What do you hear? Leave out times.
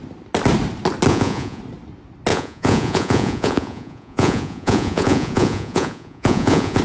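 Fireworks going off in quick succession.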